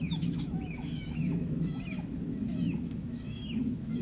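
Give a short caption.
Otters chirping and squeaking.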